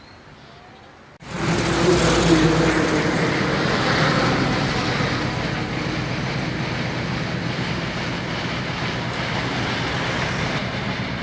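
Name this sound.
freight train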